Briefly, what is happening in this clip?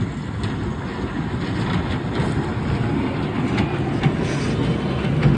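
Caterpillar kiddie-ride train running on its small rail track, a steady rumble of wheels on rails that grows louder as it comes closer.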